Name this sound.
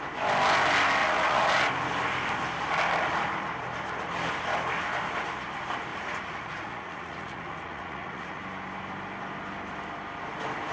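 wood chipper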